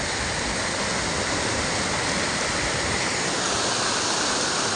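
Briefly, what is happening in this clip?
Rocky mountain stream rushing over boulders and small rapids.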